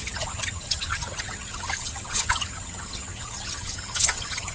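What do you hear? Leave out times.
Water sloshing and trickling as a gold pan is worked in a stream, with short splashes and the rattle of gravel raked by hand in the pan.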